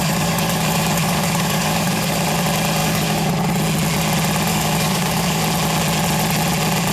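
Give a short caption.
1976 Mercury inline-six two-stroke outboard engine running steadily at idle on the transom.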